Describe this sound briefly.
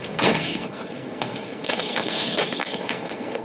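Handling noise from plastic bottles and containers.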